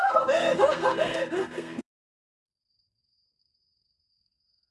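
A boy's voice yelling, cut off abruptly about two seconds in. After a moment of dead silence, faint steady cricket chirping follows.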